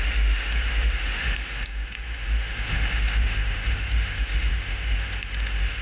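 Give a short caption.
Motorcycle riding at road speed on a wet road, heard through a helmet camera's microphone: heavy wind buffeting over the engine and the hiss of tyres on wet tarmac.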